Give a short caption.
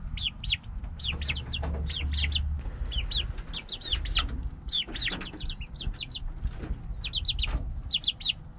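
A small flock of young chickens clucking and peeping close by, short high calls scattered throughout, with a few sharp knocks over a steady low rumble.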